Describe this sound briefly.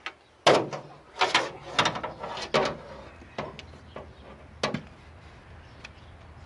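Hard knocks and clatter of parts being worked by hand on a Toyota TRD supercharger and its fittings on the engine.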